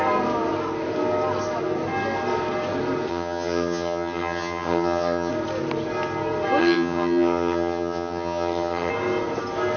At the weekly market. The sound of the noon bells of the nearby old church and the market scene in one of the villages narrow roads.
international village scapes - topographic field recordings and social ambiences
L'Isle-sur-la-Sorgue, France, 25 August 2011, 18:40